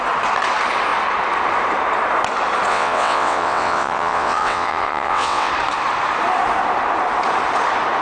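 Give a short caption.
Ice hockey play: a steady hiss of skating on ice, with scattered sharp clacks of sticks and puck and a few brief distant shouts from players.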